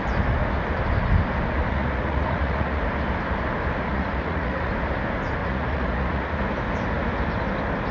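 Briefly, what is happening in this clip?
Steady rumble of distant road traffic, with faint bird chirps a few times.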